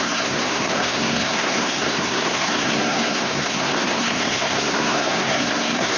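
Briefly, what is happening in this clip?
Small garden waterfall splashing steadily down rocks into a pond.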